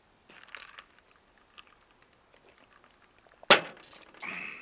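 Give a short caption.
A man's mouth and breath noises while his mouth burns from a very hot chili pepper: small sniffs and breaths.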